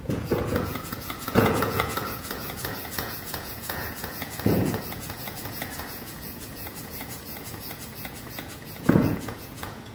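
Rapid, even rasping strokes of a hand tool worked against a rubber volleyball during a valve repair, several strokes a second, stopping near the end. A few louder knocks come near the start and about 1.5, 4.5 and 9 seconds in.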